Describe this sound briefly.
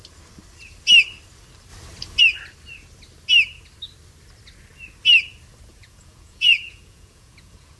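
Eurasian bullfinch calling.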